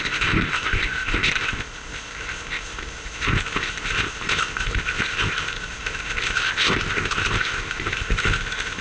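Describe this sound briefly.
Mountain bike ridden down a dirt singletrack: tyres rumbling over the ground and the bike rattling over bumps.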